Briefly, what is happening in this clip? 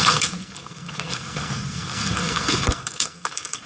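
Footsteps crunching through dry fallen leaves on a wooded slope, in uneven steps.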